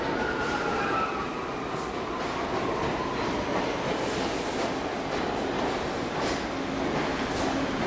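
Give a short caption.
New York City subway train on the 6 line running alongside the platform: a loud, steady rumble and wheel clatter.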